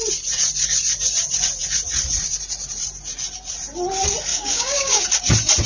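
A sponge scrubbing glazed ceramic wall tiles: quick, repeated back-and-forth rubbing strokes.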